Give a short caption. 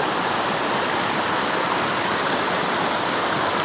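Water rushing and splashing white over rocks in a stream in spate, a loud steady rush.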